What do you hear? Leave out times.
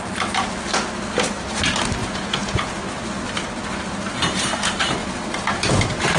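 Irregular light clicks and knocks on a hard surface.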